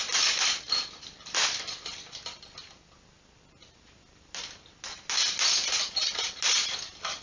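Boxing gloves striking a hanging heavy bag in two flurries of punches, each a quick run of sharp slapping hits. The first comes just after the start and the second a little past halfway.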